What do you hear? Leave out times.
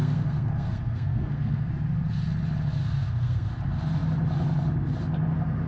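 Sportfishing boat's inboard engines running under way during a marlin fight, a steady rumble whose note swells a few times, with wind and sea hiss.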